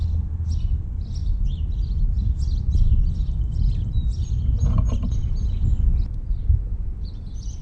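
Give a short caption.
Small songbirds chirping and twittering in quick, repeated high calls.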